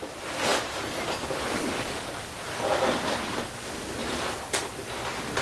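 Rustling of clothing and a stiff leather belt being pulled through trouser loops and fastened at the waist, with a sharp click about three quarters of the way through.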